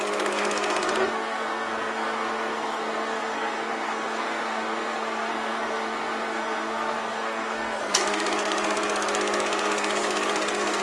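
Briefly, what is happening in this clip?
Home-movie film projector running: a steady mechanical whir and clatter over a constant hum, shifting slightly with a small click a few times.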